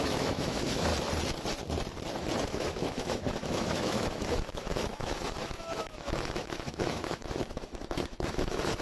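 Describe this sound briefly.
A string of firecrackers going off on the road, a continuous rapid crackle of pops with no break.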